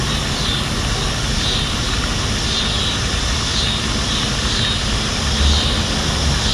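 Dusk backyard ambience: a steady low rumble of distant traffic under insects calling in soft, high-pitched pulses that repeat about every half second.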